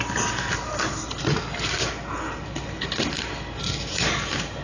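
Handling of Pokémon trading cards and a paper card pack: scattered soft rustles and a few sharp clicks, the clearest about two seconds in and again about four seconds in.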